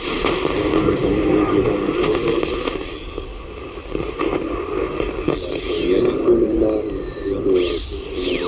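Portable multiband radio tuned to medium wave at night, carrying a distant station's speech through static and clicks. Near the end come whistling tones that sweep up and down, the heterodyne whistles of neighbouring stations as the dial is tuned.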